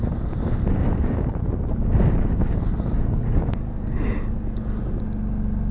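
Wind buffeting the microphone over the steady running of a Suzuki V-Strom 650's V-twin engine as the motorcycle climbs a mountain road.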